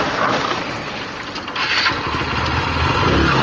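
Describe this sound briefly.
Motorcycle engine running at low speed under road and wind noise.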